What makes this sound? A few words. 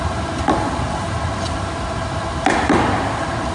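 stacking cups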